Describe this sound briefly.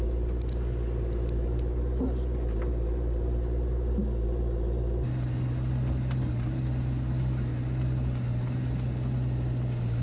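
All-terrain vehicle engine running steadily under load, heard from inside the cab. Its pitch and tone jump abruptly several times as different stretches of driving are cut together.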